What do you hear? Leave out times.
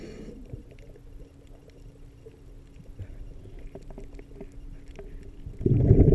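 A scuba diver breathing underwater, heard close to the camera.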